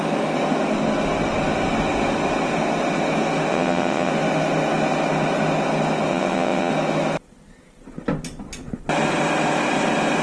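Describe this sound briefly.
Gear-driven metal lathe with a twist drill in the tailstock chuck boring into metal bar stock. A few clicks and knocks come first.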